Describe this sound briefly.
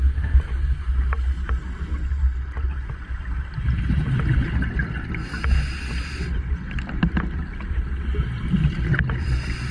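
Scuba diver breathing through a regulator underwater.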